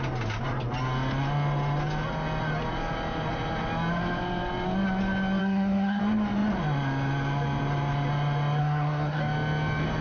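VW Polo rally car's engine heard from inside the cabin at speed on a stage. The engine note holds fairly level, climbs in pitch from about five seconds in, then drops sharply just before seven seconds and settles again.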